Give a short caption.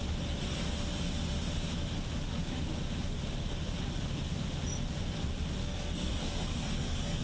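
Steady rumble and road noise of a moving shuttle bus, heard from inside the cabin.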